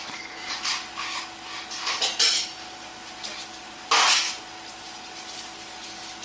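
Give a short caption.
Small clinks and knocks on a table.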